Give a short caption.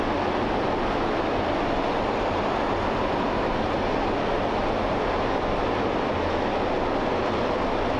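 RS-25 liquid-hydrogen/liquid-oxygen rocket engine firing on a test stand, a steady, unbroken roar at constant thrust.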